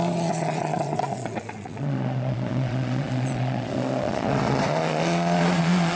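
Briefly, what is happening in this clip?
Historic rally cars driven hard one after another, among them a Renault 5 Turbo, an Opel Ascona 400 and a SEAT 1430. Their four-cylinder engines rev high and shift through the gears.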